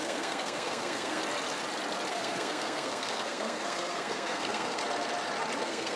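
Steady babble of a large crowd of visitors: many indistinct voices blending into a constant hiss, with no single voice standing out.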